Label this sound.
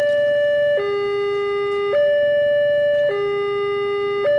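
crossing alarm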